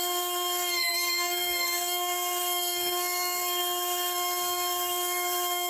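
Pencil die grinder with a small abrasive stone running at a steady high-pitched whine. Its pitch dips briefly at the very start as the stone bites into a chuck jaw and throws sparks, then it runs steady. It is grinding the jaws of a four-jaw lathe chuck true.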